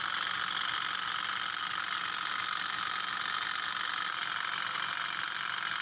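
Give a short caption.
Sunnytech two-cylinder hot-air Stirling engine running at a steady speed: a fast, even mechanical whirr and rattle from its pistons, cranks and flywheels, with a thin steady high whine.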